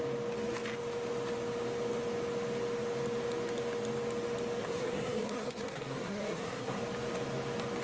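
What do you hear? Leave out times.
Steady machine hum in a shop.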